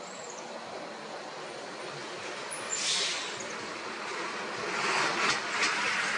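A road vehicle's engine running steadily, growing louder about four and a half seconds in as it comes closer, with a brief hiss about two and a half seconds in.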